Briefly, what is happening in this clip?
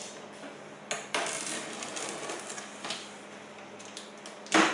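A large cardboard soundbar box being cut open with a box cutter and handled: scraping and rustling of cardboard and tape, broken by several sharp knocks and clatters, about four of them standing out. A faint steady hum runs underneath.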